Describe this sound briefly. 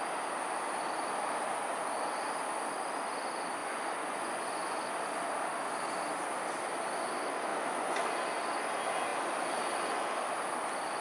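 Steady evening outdoor ambience: a constant hiss of distant traffic and city noise.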